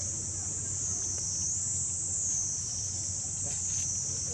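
Insect chorus: a continuous high-pitched buzzing drone that slowly swells and fades, over a steady low hum.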